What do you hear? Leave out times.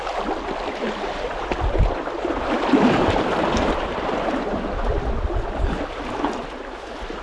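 River water flowing, a steady rushing noise that swells and eases, with a few brief sharp sounds scattered through it.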